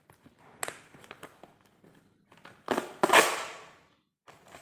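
Scissors cutting the packing tape on a cardboard box and the box being torn open: a sharp snip about a second in, then a loud tearing rustle of tape and cardboard lasting about a second, and a softer rustle near the end.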